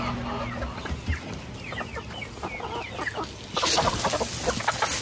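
A flock of chickens, hens and young birds, clucking and chirping in many short, overlapping calls. A brief louder burst of noise comes a little under four seconds in.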